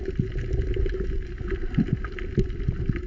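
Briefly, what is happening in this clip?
Underwater sound over a coral reef, heard from a camera below the surface.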